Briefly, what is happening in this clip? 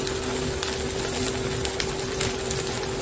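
Zucchini and carrot fritters frying in hot oil in a frying pan: a steady soft sizzle dotted with small crackles and pops. A faint steady hum runs underneath.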